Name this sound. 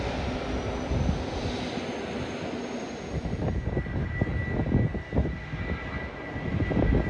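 jet engine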